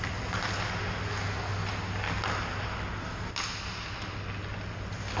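Ice hockey rink sound: a steady hiss of skates on ice over a low hum, with a few sharp stick-and-puck clacks about half a second, two and a half and three and a half seconds in.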